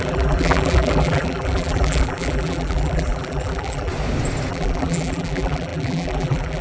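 Steady road and engine noise of a moving vehicle at driving speed, with wind buffeting the microphone in a low, fluttering rumble.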